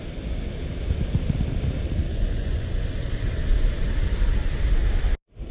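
Wind buffeting the microphone over the steady rush of splashing fountain water, the hiss of the water growing louder about halfway through. The sound cuts off abruptly near the end.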